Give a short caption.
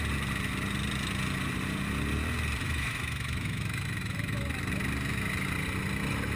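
ATV engine idling steadily, its pitch wavering up and down at times.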